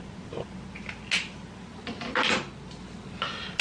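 Dry-erase marker writing on a whiteboard: a few short, scratchy strokes and faint taps, then a single sharp snap near the end.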